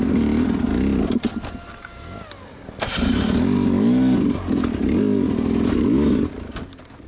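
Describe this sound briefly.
Two-stroke dirt bike engine revving hard and unevenly, the revs rising and falling in quick bursts as it is worked over rough ground.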